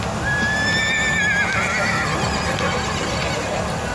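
A horse whinnying once: a high call held level for about a second that then quavers downward, over a steady low rumble.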